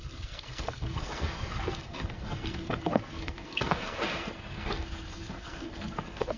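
Sea water sloshing and splashing around a jet ski, with irregular knocks and wind on the microphone. A faint steady hum runs underneath.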